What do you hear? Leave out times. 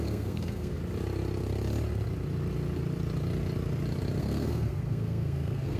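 ATV engine running while riding, its pitch rising and falling with the throttle.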